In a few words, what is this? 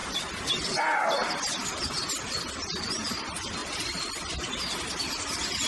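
roe deer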